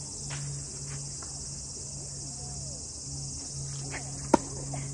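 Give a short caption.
Tennis racket strikes on the ball.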